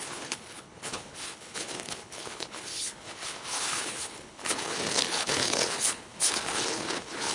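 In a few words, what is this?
rubber gloves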